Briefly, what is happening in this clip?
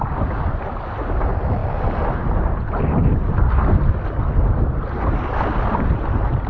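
Wind buffeting an action camera's microphone: a steady rushing noise that swells and dips in gusts, with no engine tone in it.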